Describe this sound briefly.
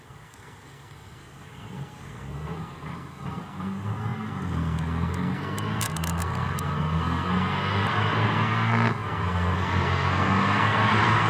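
Semi-truck diesel engines accelerating hard down a drag strip, the engine note climbing and dropping in steps through the gear changes.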